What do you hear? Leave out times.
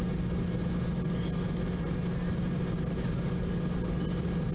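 Cabin noise in a Boeing 717 taxiing before takeoff: its rear-mounted Rolls-Royce BR715 jet engines running at low power, a loud steady roar with a strong low drone.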